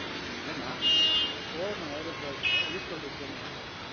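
Street ambience with faint background voices, broken by two short high-pitched toots: a louder one about a second in and a shorter one a second and a half later.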